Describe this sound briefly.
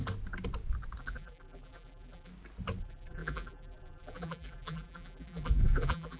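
Typing on a computer keyboard: irregular runs of keystroke clicks.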